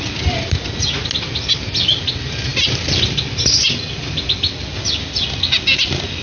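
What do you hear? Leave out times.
Caged zebra finches calling with many short, high, nasal beeps, amid fluttering wings and a few sharp clicks.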